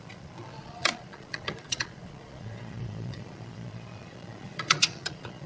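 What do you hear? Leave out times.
Scattered light clicks and taps of hands handling a Bose 301 V speaker's hard plastic baffle.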